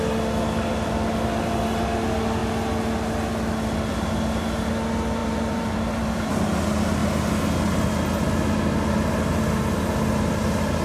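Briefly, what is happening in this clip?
Combine harvester and tractor working in a wheat field: a steady drone of diesel engines and threshing machinery with a few held tones.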